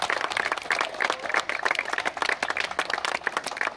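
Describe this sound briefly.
A small crowd applauding: many hands clapping irregularly.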